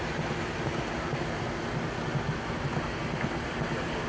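Steady outdoor background noise with wind on the microphone, a faint steady low hum, and scattered soft low thumps at irregular intervals.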